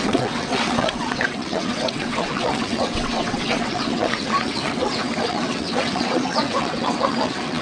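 A metal spoon stirring and scraping a mix of rice and food scraps in a plastic bowl, with farm animals calling around it throughout.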